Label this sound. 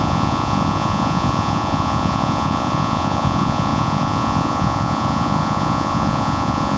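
jet engine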